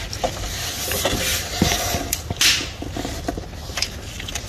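Scattered small clicks, taps and rubbing from gloved hands working a camshaft position sensor into its bore on the engine, over a low steady hum.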